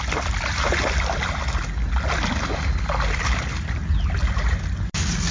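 Footsteps splashing and squelching through shallow water and mud, with leaves and branches brushing, over a steady low rumble.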